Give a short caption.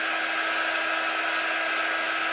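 Handheld craft heat tool blowing hot air steadily: an even fan whir with a constant hum, drying freshly applied paint on a wooden board.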